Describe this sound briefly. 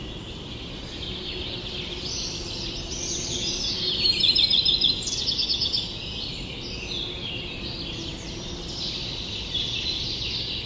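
Small birds chirping and trilling.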